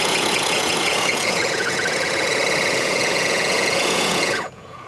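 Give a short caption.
Electric motor and gear drivetrain of a radio-controlled Jeep rock crawler whining under throttle as it climbs a boulder, in two long pushes with the pitch rising and falling.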